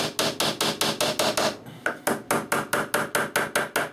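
Small hammer tapping small nails into the thin wooden panels of a box: a quick, even run of light strikes, about five a second, with a brief pause about two seconds in.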